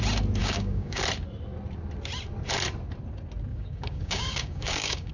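Cordless impact wrench running on a car wheel's lug nuts in a series of short bursts, each a fraction of a second, as the trigger is pulled again and again.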